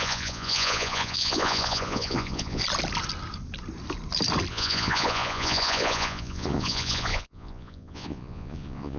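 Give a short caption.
Water splashing and sloshing as a hooked striped bass thrashes at the surface beside a fishing kayak, in irregular bursts, over a steady low rumble of wind on the microphone.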